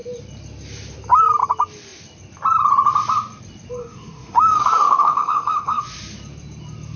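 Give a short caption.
Zebra dove (perkutut) cooing.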